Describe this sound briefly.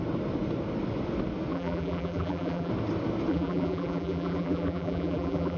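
Cabin noise of a Boeing 737-900ER taxiing, heard from a window seat: a steady rumble and drone from its CFM56 engines at taxi power and the airliner rolling along the taxiway.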